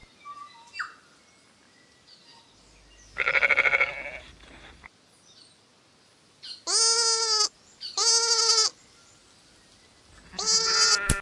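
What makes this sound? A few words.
sheep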